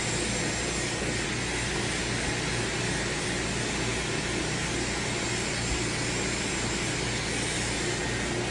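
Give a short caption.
Dyson hair dryer with a narrow concentrator nozzle running steadily on a strong airflow, blowing through wet hair.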